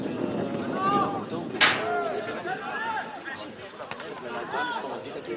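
Several voices calling and talking at once around a football pitch, overlapping and indistinct, with one sharp knock about one and a half seconds in.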